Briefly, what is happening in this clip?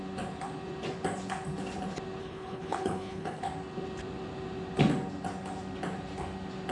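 Table tennis ball clicking off paddles and the table in quick rallies, with two louder thumps, over a steady hum.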